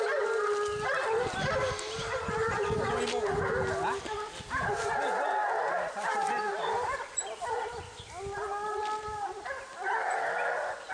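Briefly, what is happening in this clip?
Young hunting hounds baying on the track of a wild boar: repeated drawn-out howling calls from several dogs, now and then overlapping, broken by short pauses.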